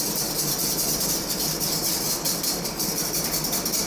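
Wire whisk beating zabaglione in a stainless steel bowl, its wires scraping and ticking against the metal at about five strokes a second. The custard is being whisked over heat as it thickens into a dense cream.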